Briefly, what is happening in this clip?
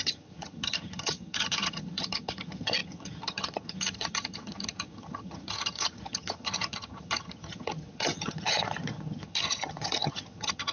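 Steel parts of a spring-loaded lift-up table hinge clinking and rattling as it is assembled by hand, with bolts being fitted through the arms and torsion bar. Scattered irregular metal clicks and scrapes.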